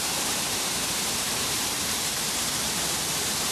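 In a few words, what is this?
waterfall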